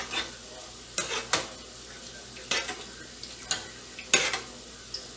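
Metal spoon stirring a large pan of thick coconut curry chicken: about six short scrapes and knocks against the pan, spread out roughly a second apart.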